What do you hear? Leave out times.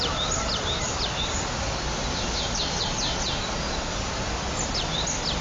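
A small bird singing three short phrases of quick, high, falling chirps over a steady low background hiss.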